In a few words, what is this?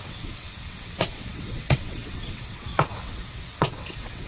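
knocks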